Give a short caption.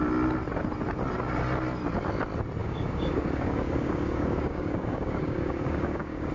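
Bajaj Pulsar NS200's single-cylinder engine running through a custom aftermarket exhaust while riding.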